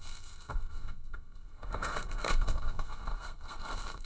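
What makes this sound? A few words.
plastic wrapping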